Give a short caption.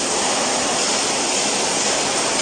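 Steady, even hiss of factory floor noise around an automatic MIG butt-welding line for container panels, the welding arc running on the panel seam.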